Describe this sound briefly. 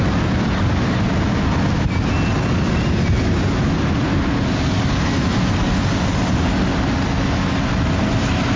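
Engine-driven balloon inflator fans running steadily, cold-inflating hot-air balloon envelopes.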